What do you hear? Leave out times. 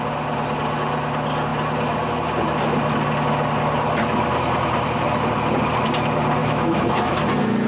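Engine of a tracked self-propelled howitzer running steadily at low speed as the vehicle creeps along, with a few faint clicks over the even engine note.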